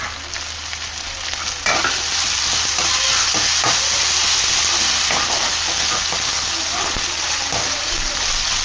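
Chopped onions sizzling in oil in a non-stick kadai while a steel spatula stirs them, clicking and scraping against the pan. About two seconds in, the stirring starts with a sharp knock and the sizzle gets louder; another knock follows about two seconds later.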